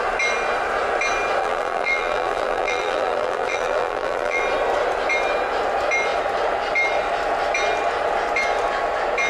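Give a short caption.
MTH O scale model trains running on the layout track: a steady rumble of motors and wheels.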